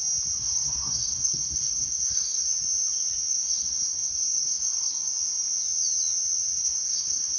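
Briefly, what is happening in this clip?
A steady, high-pitched insect chorus with scattered bird calls and short repeated chirps.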